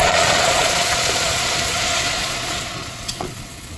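Blended tomato sauce poured into a hot pan of browned onion and celery, sizzling hard as it hits the oil and dying down over a few seconds as the pan cools.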